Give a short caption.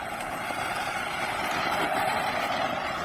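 Tamiya CC-01 radio-controlled rally car, rear-wheel drive, driving on gravel: the electric motor and gears whine steadily, with tyres on loose stones.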